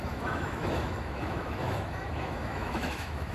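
Kintetsu express electric train running at speed, heard from inside the front car: a steady low rumble of wheels on rail with a few brief clicks from the track.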